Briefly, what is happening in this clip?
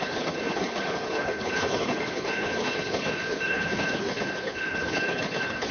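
Freight cars of a CN mixed freight train rolling past close by: a steady rumble with the clickety-clack of wheels over rail joints. A steady high-pitched tone runs throughout.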